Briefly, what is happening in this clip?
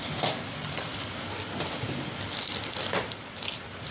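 Plastic bags crinkling around lidded plastic containers as they are picked up and set down on a glass tabletop, with a few sharp knocks.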